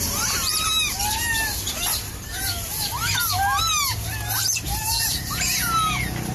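Monkeys calling: many short, overlapping squeaky calls that rise and fall in pitch, with a sharp knock about four and a half seconds in.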